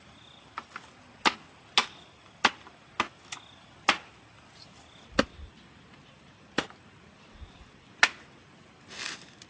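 Machete chopping a length of bamboo: about a dozen sharp, separate strikes at uneven intervals, then a brief rustle near the end.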